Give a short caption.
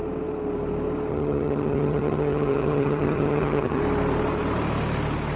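Erkunt Kısmet 55e B orchard tractor's diesel engine running under load, pulling a nine-tine chisel plough.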